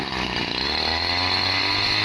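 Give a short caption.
Small 30cc two-stroke brush cutter engine running after starting.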